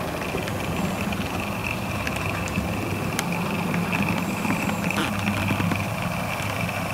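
Model steam locomotive running along the track: a steady low motor-and-gear hum with a thin high whine over it, and a few sharp clicks from the wheels on the rails.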